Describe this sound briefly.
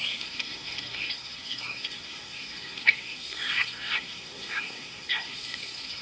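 Wild birds chirping and whistling in quick, overlapping short calls, over a steady high-pitched hum.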